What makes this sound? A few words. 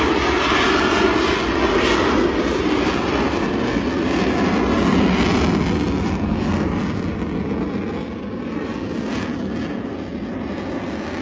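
jet aircraft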